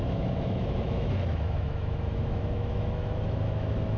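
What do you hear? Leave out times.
Triumph Tiger Explorer 1200's three-cylinder engine running under way, heard from the rider's seat with wind rushing past. The engine note rises and falls with the throttle.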